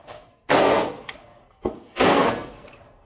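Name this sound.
rifle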